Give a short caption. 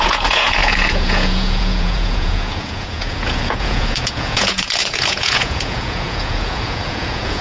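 Car tyre rolling slowly over plastic objects on wet asphalt.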